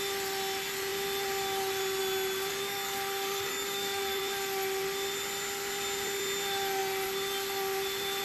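Table-mounted wood router running at a steady high pitch while a small wooden insert for a pickup hole is trimmed around the bit. Near the very end it is switched off and its pitch starts to fall as it winds down.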